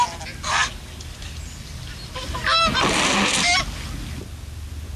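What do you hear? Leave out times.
A run of short, pitched animal calls, about seven of them in little groups, each bending in pitch.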